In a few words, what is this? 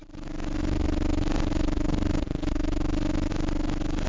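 cricket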